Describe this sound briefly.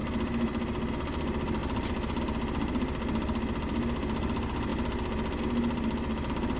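Boat's outboard motor running steadily at trolling speed, a low even drone.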